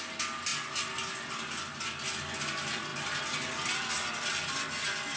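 Large cowbells on a herd of walking cows clanging, many bells at once, their overlapping tones blending into a continuous ringing din.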